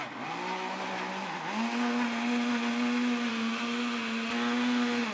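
Philips Walita blender motor running, beating eggs with olive oil and salt. Its pitch rises once at under two seconds in, holds steady, then falls away as the motor winds down and stops near the end.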